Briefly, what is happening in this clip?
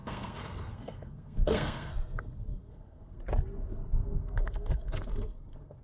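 Metal mesh gate rattling and clicking as it is worked open.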